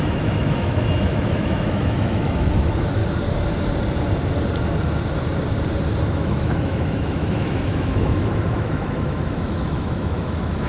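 Dodge Charger 392's 6.4-litre HEMI V8 idling, a steady low rumble.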